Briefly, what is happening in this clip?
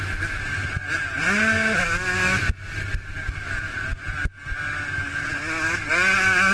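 Motocross bike engine heard from the rider's helmet camera while riding a dirt track, revving up and dropping back over and over as the throttle is opened and shut.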